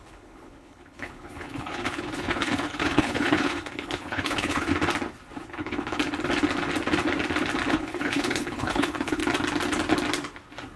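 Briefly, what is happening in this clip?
Sand poured and shaken from a plastic zip bag into a glass tank: irregular ticks and rustles of grains and crinkling plastic.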